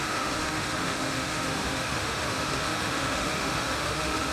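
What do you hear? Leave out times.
Car engine idling, heard up close in the open engine bay, with a steady high-pitched whine over the running: the strange noise the owner hears from the engine.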